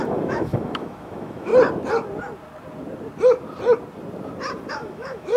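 An animal calling in short, arched calls that come in pairs, three pairs over a few seconds, in the manner of barks or caws.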